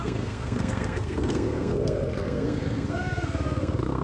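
Dirt bike engines running at low revs on a steep woodland trail, with indistinct voices over them and a falling tone near the end.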